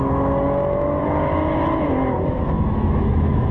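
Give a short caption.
Ford GT's twin-turbo V6 heard from inside the cabin at full track pace, its pitch climbing under hard acceleration and dropping back several times through the gears.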